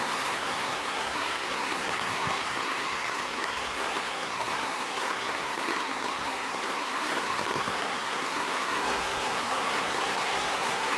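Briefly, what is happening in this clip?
Heavy rain pouring steadily onto a flooded street, splashing into the standing water.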